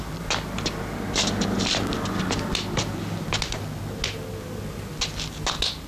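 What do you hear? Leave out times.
Hands slapping and clasping as they are laid one on top of another, a string of short, sharp, irregular slaps and clicks over a low steady hum.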